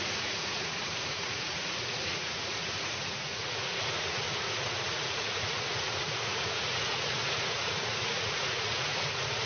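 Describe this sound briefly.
Shallow water rushing and splashing down a concrete spillway, a steady loud hiss of whitewater.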